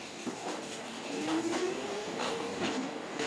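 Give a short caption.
R46 subway train pulling out of the station.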